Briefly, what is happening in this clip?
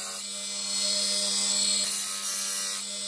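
Bench grinder running with a steady hum while a wooden knife handle with a metal ferrule is pressed against its spinning wheel, giving a continuous high hiss of sanding and polishing.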